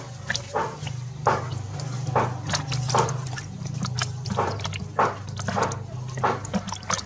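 A fish splashing in shallow water in a plastic bucket as a hand grabs for it: short irregular splashes, one every half second or so, over a steady low hum.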